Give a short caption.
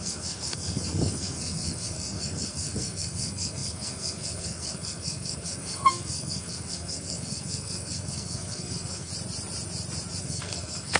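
Jaguar XJ6 straight-six cold-started.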